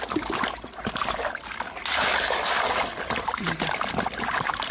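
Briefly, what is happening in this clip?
Water splashing and sloshing in a metal pan as green bell pepper halves are rubbed and rinsed by hand.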